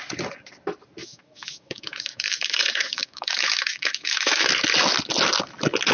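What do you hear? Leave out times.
Foil baseball card pack wrappers being torn open and crinkled by hand, in several bursts separated by short pauses.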